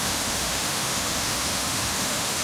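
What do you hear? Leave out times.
Waterfall pouring over rocks, a steady rush of falling water.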